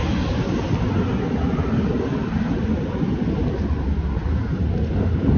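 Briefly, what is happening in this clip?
Road traffic on a multi-lane city road.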